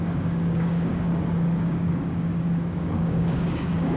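Komatsu PC450 long-reach demolition excavator's diesel engine and hydraulics running loud and steady under load, with a constant low hum over the rumble.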